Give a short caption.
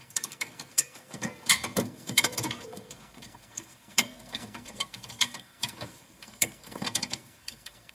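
Handling noise from an HID bulb and its rubber dust shroud being fitted into the back of a headlight housing.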